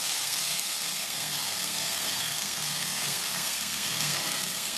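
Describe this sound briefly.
Blended tomato paste hitting hot oil in a frying pan of fried onions and peas: a loud, steady sizzling hiss as the liquid boils off in steam.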